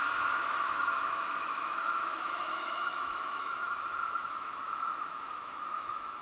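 Electric multiple unit passenger train moving away, its steady rushing running noise fading out.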